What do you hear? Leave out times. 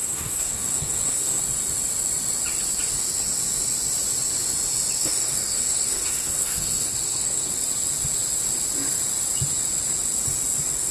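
Steady, high-pitched drone of an insect chorus, with a few faint scattered clicks.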